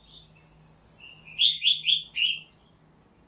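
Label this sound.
bulbul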